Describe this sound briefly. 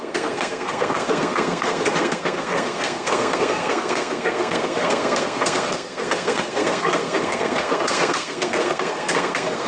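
Passenger train rolling along the track, heard from the back of the last car: a steady rumble and rattle of the car with a constant clatter of clicks from the wheels on the rails.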